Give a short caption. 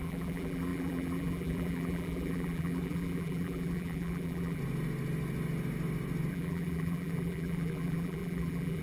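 Light piston helicopter's engine and main rotor running steadily, heard from inside the cockpit as it lifts off and climbs.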